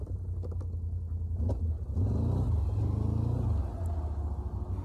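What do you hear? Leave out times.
Can-Am 1000 ATV's V-twin engine running under changing throttle while it crawls through rough woodland trail.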